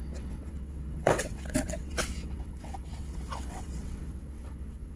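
Cardboard phone box being opened by hand: one sharp snap about a second in, then a few lighter clicks and soft rustling of the packaging.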